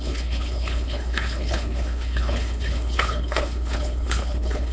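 Potato wedges being tossed in a bowl: small irregular knocks and slides of the wedges against the bowl, over a steady low hum.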